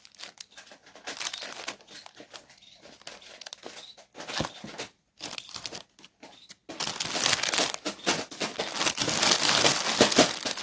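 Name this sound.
plastic packaging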